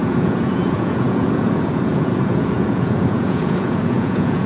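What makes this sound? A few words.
car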